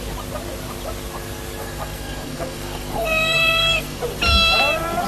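A cat meowing twice, each call just under a second long, the second one wavering in pitch.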